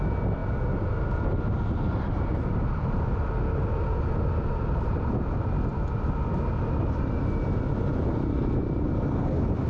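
Steady noise of a vehicle travelling on the road, with heavy wind rumble on the microphone. The sound drops out briefly near the end.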